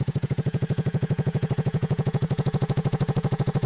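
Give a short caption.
Jawa 42's single-cylinder engine running on open free-flow bend pipes with the stock silencers removed, a loud, heavy exhaust note of evenly spaced pulses.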